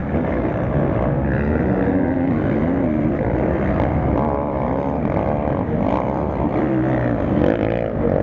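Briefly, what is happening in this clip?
MX1-class motocross bikes racing on the track, their engines revving up and down with overlapping, constantly shifting pitches.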